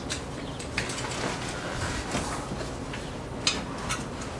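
A handful of light, sharp clicks and taps, irregularly spaced, from metal parts and a bolt being handled while the front crash bar and radiator support are fitted.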